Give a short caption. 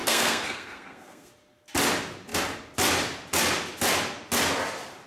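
Knocking on sheet-metal bodywork.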